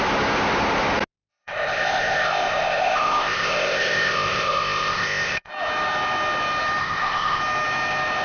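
Loud, steady noise of houses burning, with several high whistling tones held over it, cut twice by brief silences.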